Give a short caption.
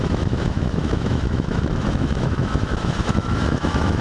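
Car engine running at speed under heavy wind and road noise, heard from a camera mounted on the car's side.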